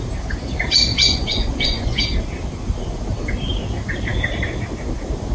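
Birds singing: a quick run of five loud chirps about half a second in, with softer rapid trilling notes before and after.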